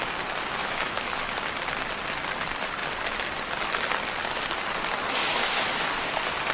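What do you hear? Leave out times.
Heavy rain falling steadily, a dense hiss made of countless fine drop impacts.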